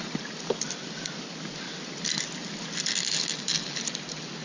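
Scattered light clicks and short rattles of a crankbait's treble hooks and split ring being handled while unhooking a small bass, with the densest clicking about three seconds in, over a steady background hiss.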